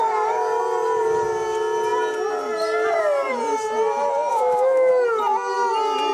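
A pack of timber wolves howling in chorus: several voices overlap, each holding long notes that slide up and down in pitch.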